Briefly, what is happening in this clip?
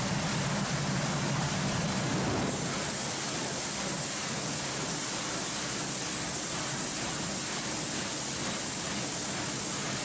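Tammermatic UltraLux rollover car wash spraying water jets onto a car, a loud steady hiss of spray.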